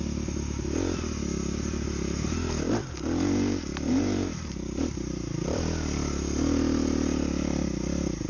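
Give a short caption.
Dirt bike engine running under changing throttle.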